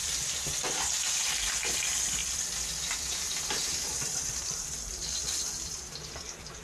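Small fish frying in oil in a pan: a steady sizzling hiss with a few scraping clicks from the spatula, fading over the last couple of seconds.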